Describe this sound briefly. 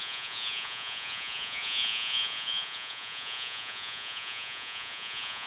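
A looped background soundtrack of high chirping sounds over a steady hiss.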